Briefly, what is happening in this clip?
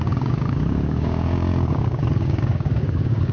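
Several motor scooter engines running and idling amid a crowd's voices.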